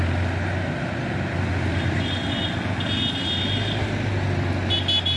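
Tractor diesel engine running steadily under load as it pulls a trolley full of river sand. Short high-pitched beeping tones sound in the middle and again near the end.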